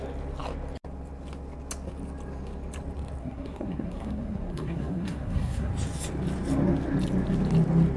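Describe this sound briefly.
A person chewing and crunching food close to the microphone, with scattered small crisp clicks over a low steady background hum.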